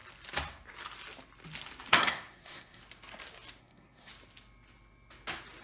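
Plastic packaging crinkling and rustling as it is handled: a padded plastic mailer and a small clear plastic bag. A few separate rustles, the sharpest and loudest about two seconds in.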